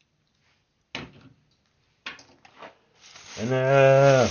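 A few small handling clicks, then a thin plastic carrier bag rustling as a hand rummages inside it. About four seconds in, a man's drawn-out voiced sound lasting about a second rises and falls in pitch over the rustle and is the loudest thing.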